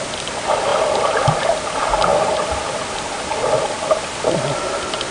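Muffled underwater sound picked up by a camera held below the surface: water swishing and gurgling in slow swells, with a few faint scattered clicks.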